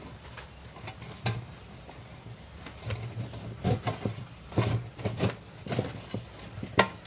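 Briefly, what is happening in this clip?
A thin galvanized sheet-metal cover plate being handled and fitted onto the steel chassis of a homemade battery charger: scattered clanks, taps and scrapes of sheet metal, with two sharper knocks near the two-thirds mark.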